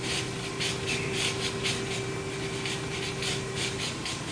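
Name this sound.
marker pen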